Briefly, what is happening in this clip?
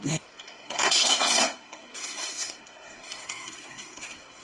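Irregular knocks, clicks and light metallic clatter of industrial sewing machine parts and fittings being handled and set in place.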